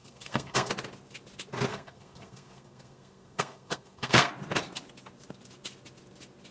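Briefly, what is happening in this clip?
Scattered clicks, knocks and clatter of kitchen things being handled, such as cupboards, dishes and pans.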